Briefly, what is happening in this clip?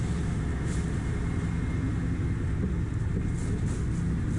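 Steady low rumble of a shrimp trawler's engine and machinery.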